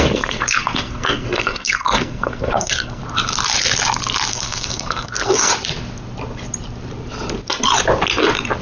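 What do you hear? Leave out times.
Crispy fried chicken being bitten and chewed close to the microphone: a steady run of irregular, sharp crunches of the coating.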